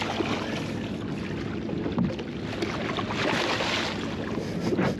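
Water splashing as a hooked mulloway thrashes at the surface and is scooped into a landing net beside the boat, loudest about three and a half seconds in. Two sharp knocks, about two seconds in and near the end.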